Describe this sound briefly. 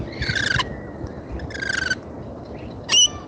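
Rainbow lorikeets calling: a rapid, almost continuous string of short, shrill screeches.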